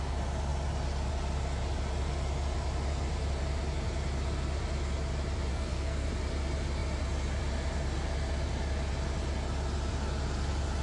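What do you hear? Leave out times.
Tour helicopter in flight: steady, loud engine and rotor noise with a strong low hum.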